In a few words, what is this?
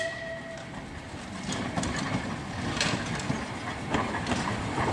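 train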